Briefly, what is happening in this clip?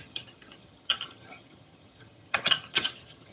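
Light clicks and taps of hard plastic parts on a partly dismantled Nerf blaster being handled.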